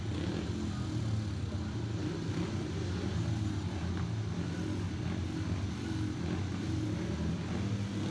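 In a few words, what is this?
motorcycle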